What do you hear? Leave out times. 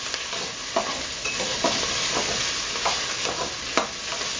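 Crumbled sausage frying in a stainless steel pot with a steady sizzle.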